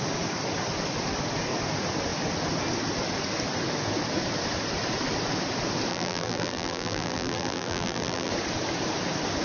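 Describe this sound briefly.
Srambang waterfall and the rocky stream below it: a steady, even rush of falling and running water.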